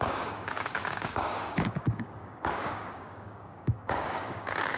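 Fireworks going off: a series of sharp bangs and crackling pops at uneven intervals, each trailing away in a rolling echo.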